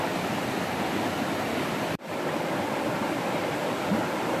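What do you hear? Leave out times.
Steady rushing of a river flowing fast over rocks, with a few brief sharp clicks along the way.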